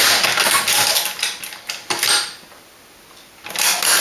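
Tippmann Boss hand-operated leather stitcher clattering as it sinks the first stitches into a leather holster: rapid mechanical clicks, a quiet lull a little after two seconds in, then a second run of clicks near the end.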